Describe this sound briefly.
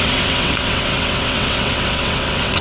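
A three-post dual-coil Igo-W rebuildable dripping atomizer on a mechanical mod being fired during one long draw.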